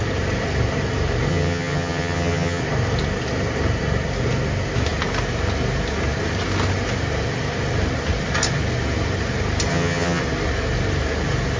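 Steady low mechanical hum, with a few faint clicks in the second half.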